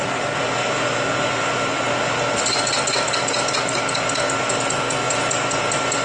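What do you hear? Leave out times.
Vertical milling machine cutting a keyway into a hard metal impeller hub, the cutter running with a steady high squeal.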